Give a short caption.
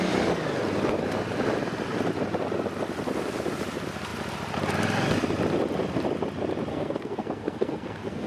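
Motorcycle engine running under way, its revs rising and falling again and again as it is ridden over rough ground. Wind buffets the microphone throughout.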